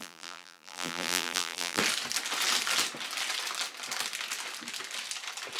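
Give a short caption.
Thin clear plastic packaging bag crinkling as hands open it and pull out the parts.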